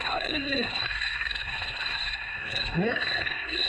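Domestic cat yowling in a standoff with a marten: a long wavering wail that slides down and fades just before the one-second mark, then sweeps up again about three seconds in and holds steady. A steady pulsing chorus of chirping calls runs underneath.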